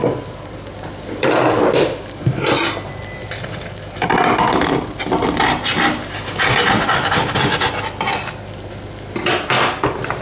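A metal spatula scraping and prying freshly baked pizza sticks loose from a baking tray, in about six short scraping bursts.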